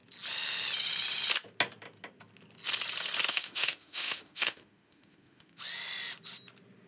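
Power driver with a 14 mm 12-point socket running cylinder head bolts down in about five short runs, the longest just over a second, with small clicks between runs. The bolts are only being snugged down, not yet torqued.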